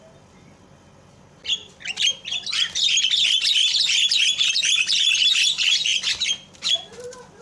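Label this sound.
myna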